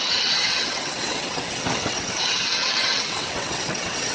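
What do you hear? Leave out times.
Handheld electric angle grinder grinding into a block of andesite (batu candi) to hollow out a stone mortar. A steady motor whine and gritty grinding.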